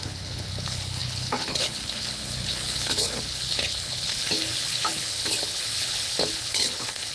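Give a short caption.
Onion and green chili slices sizzling in hot oil in an iron kadai, with a steel slotted spatula scraping and clicking against the pan as they are stirred.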